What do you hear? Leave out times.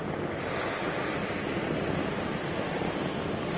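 Surf breaking and washing up a sandy beach, a loud, steady noise that swells and eases several times as the waves come in, with wind buffeting the microphone.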